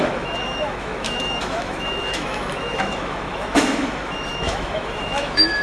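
A vehicle's reversing alarm beeping steadily, short high beeps about once a second, over the noise of a crowd. A single sharp bang cuts through about three and a half seconds in.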